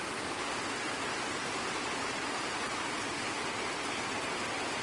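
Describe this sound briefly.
Heavy, steady tropical downpour pouring onto trees and foliage: the torrential rain of a red rainfall warning.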